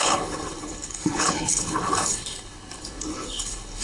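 Hands working in loose potting substrate and decorative pebbles among succulent leaves: soft scattered scratching and rustling, with a brief louder scrape right at the start.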